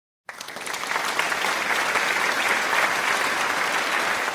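A large crowd applauding, starting abruptly about half a second in.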